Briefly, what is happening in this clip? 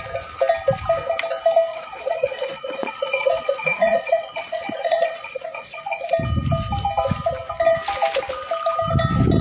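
Livestock bells on a browsing flock of goats and sheep, clinking and ringing with many overlapping tones.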